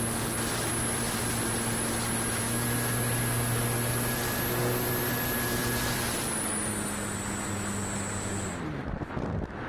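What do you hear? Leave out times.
Electric motor and propeller of a Flyzone Switch RC plane heard from an onboard camera: a loud, steady buzz with a high whine.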